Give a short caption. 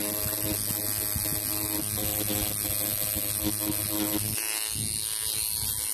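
Homemade wooden-frame coil tattoo machine running, a steady electric buzz.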